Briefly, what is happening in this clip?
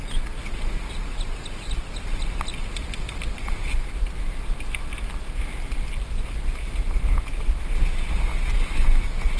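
A mountain bike ridden on a dirt singletrack, heard from a helmet-mounted camera.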